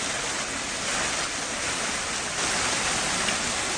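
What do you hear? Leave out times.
A small waterfall, a thin stream of water falling down a rock face and splashing onto stones, making a steady hiss of falling water.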